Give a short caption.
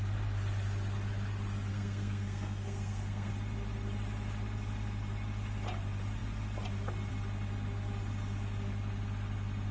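JCB 8018 mini excavator's diesel engine running steadily while the boom and upper body are worked, with a few faint clicks.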